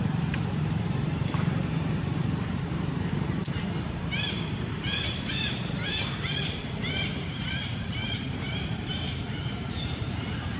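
Baby macaque crying: a run of about a dozen short, shrill, arching squeals, roughly two a second, beginning about four and a half seconds in. A single sharp click comes just before the squeals start.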